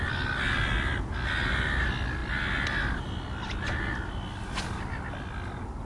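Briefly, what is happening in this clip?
Crows cawing.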